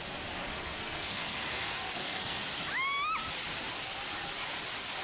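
Torrential rain and gusting wind of a severe storm, a loud steady rushing hiss of water, with a brief high-pitched rising sound about three seconds in.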